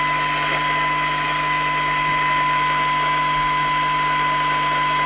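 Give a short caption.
Steady test tone from a signal generator, received and reproduced by a Harry Moss PT325 CB radio during receive alignment, with faint hiss and a low mains hum underneath. The tone holds steady while the receive coils are peaked on a weak signal.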